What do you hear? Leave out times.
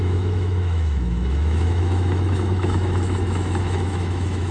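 Bulldozer's diesel engine running steadily.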